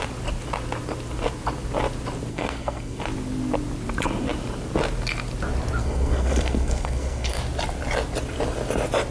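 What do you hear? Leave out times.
Close-miked ASMR eating: a person biting and chewing crunchy food, crispy baked pork belly skin and raw cucumber.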